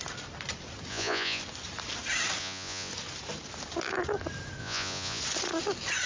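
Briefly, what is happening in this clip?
Male gang-gang cockatoo cracking and chewing food held in its foot. Its beak makes sharp clicks, with a few louder, rougher crunches.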